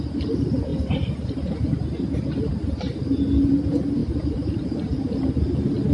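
A steady low rumble, with a few faint clicks over it.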